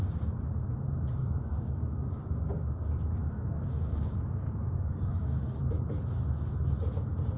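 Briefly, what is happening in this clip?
Dry-erase marker writing on a whiteboard, in short scratchy strokes with pauses between them, over a steady low room hum.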